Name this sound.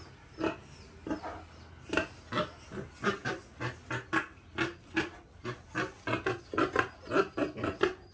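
pig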